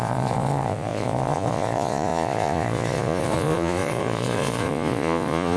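A pack of autocross race cars lapping together, several engines revving at once. Their overlapping pitches rise and fall as they accelerate through a bend.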